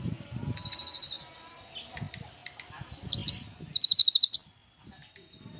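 Caged cucak kinoi leafbird singing high, rapid trills: one run about a second in, and a louder burst of fast trilled notes from about three and a half to four and a half seconds.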